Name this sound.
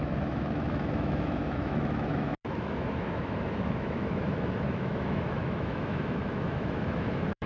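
ocean surf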